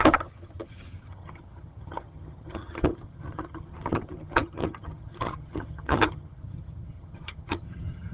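Scattered clicks and knocks of hard plastic scooter bodywork, the horn cover and legshield of a Vespa LX, being handled and worked by hand, turning into a quick run of sharp clicks near the end over a low rumble.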